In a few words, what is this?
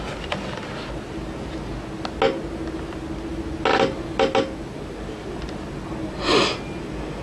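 clicks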